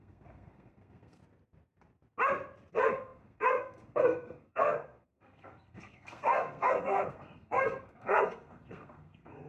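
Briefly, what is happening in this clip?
A pet dog barking at a cat through a gate, over and over in runs of several barks.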